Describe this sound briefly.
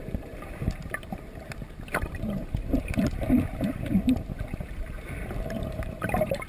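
Muffled underwater sound picked up by a GoPro Hero2 in its waterproof housing just below the surface: water sloshing and gurgling, with scattered knocks and a few dull thumps.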